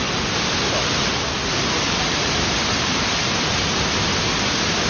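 Steady rushing noise of a waterfall, even and unbroken throughout.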